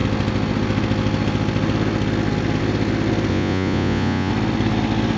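Victa Mustang lawn mower's 160cc two-stroke engine running steadily, freshly started first time with one pull of the cord. Near the end its low note changes and it gets slightly quieter.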